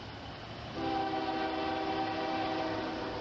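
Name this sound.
train horn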